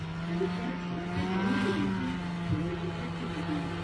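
Engine of a powered paraglider trike running steadily in flight, its pitch rising and falling back briefly about halfway through.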